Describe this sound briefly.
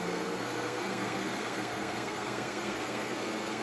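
Vitamix high-speed blender running, blending oats and liquid into pancake batter.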